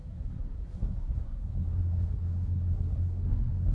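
Car engine pulling up a steep hill, heard from inside the cabin as a low steady drone with road rumble. It grows louder about a second in as the car accelerates on the climb.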